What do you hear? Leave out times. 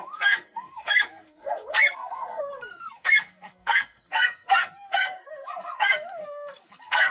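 Several dogs barking repeatedly in a dense, overlapping chorus of sharp barks.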